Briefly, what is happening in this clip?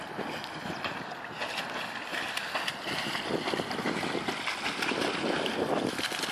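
Wind buffeting the microphone over splashing water as an English springer spaniel paddles.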